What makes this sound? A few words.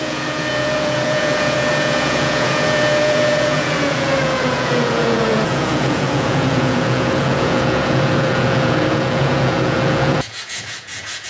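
sanding block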